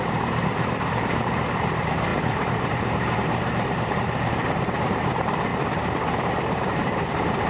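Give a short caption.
Ilyushin Il-14T's Shvetsov ASh-82T radial engine running steadily on the ground, one engine only, with the other engine not yet started.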